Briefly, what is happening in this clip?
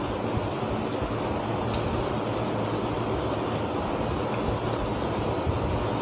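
Steady background noise, an even low rumble and hiss with no clear tones, and a few faint clicks.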